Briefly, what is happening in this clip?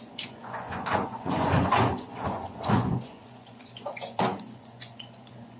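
Tortang dulong, small-fish fritters bound with egg and flour, shallow-frying in hot oil, sizzling with scattered crackles and pops.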